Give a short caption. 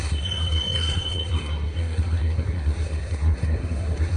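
Freight train of covered and open hopper cars rolling past close by: a steady low rumble of wheels on rail, with brief high wheel squeals now and then and a few sharp clanks.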